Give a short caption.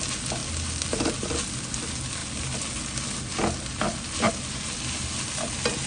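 Minced meat, egg and carrot sizzling in a nonstick wok while a spatula stirs and turns them.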